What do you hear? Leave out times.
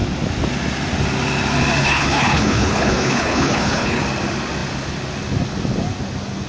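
Truck engines running and water rushing and splashing as loaded goods trucks drive through floodwater flowing over the road.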